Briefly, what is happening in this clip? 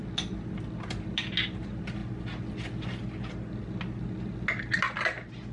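A metal spoon stirring minced garlic into melted butter on a foam paper plate.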